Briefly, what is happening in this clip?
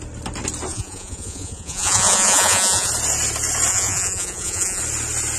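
LuAZ-969's air-cooled V4 engine idling steadily.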